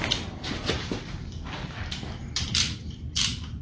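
Hand ratchet and socket being handled and set on a bolt: a series of short, sharp metallic clicks at irregular spacing.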